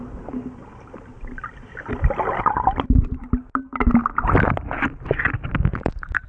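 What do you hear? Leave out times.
Sea water sloshing and splashing against a floating waterproof action camera, muffled while the camera is under the surface.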